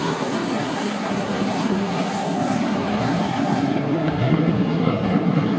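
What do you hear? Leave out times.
Engines of a pack of hobby stock race cars running hard as they race by together, a dense, steady engine noise.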